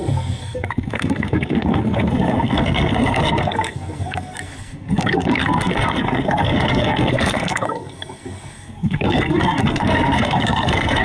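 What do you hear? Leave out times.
Scuba diver breathing through a regulator underwater.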